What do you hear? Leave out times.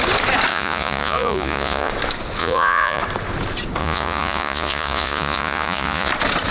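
Mountain bikes clattering down a loose, dusty rock section under a steady rush of tyre and trail noise.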